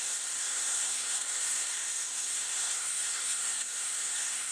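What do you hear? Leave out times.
Kemppi MIG welder running a short-arc weld with .030" wire at 240 inches a minute, about 120 amps, on a 10-gauge steel T-joint: a steady, even arc crackle. The machine is near the limit of what it can do on 110 V, and the puddle keeps filling back up and shortening the arc, which the welder doesn't much like.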